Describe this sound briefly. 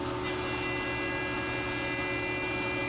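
Jointer motor running steadily while a walnut cutting-board blank is pushed on edge across the cutterhead.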